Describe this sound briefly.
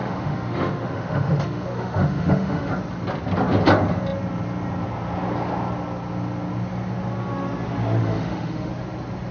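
Caterpillar hydraulic excavator's diesel engine running steadily under hydraulic load as it digs and swings.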